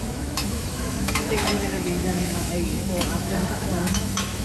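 Buffet ambience: a steady hiss with a faint murmur underneath, and several sharp clinks of serving utensils and plates.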